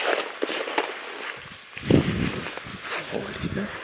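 People talking in low voices from about two seconds in, after a few short clicks and rustles in the first second or so.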